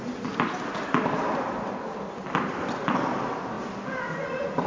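A few sharp, irregular knocks of tennis balls, echoing in an indoor tennis hall, over a low murmur of spectators.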